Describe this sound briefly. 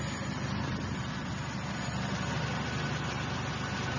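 Pump set running with a steady low machine hum and a faint high whine.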